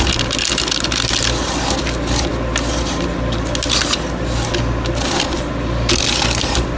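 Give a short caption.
Oil paint being stirred and smeared across a palette: irregular wet scrapes and soft clicks in uneven clusters, over a faint steady hum.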